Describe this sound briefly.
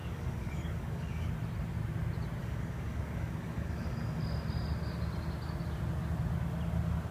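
Small birds chirping on and off.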